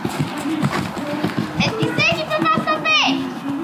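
Hoofbeats of a horse moving on a sand arena, heard as soft irregular thuds. About two seconds in comes a louder high, wavering call, its pitch quivering up and down before it falls away.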